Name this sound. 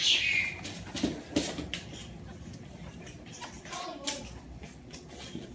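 room activity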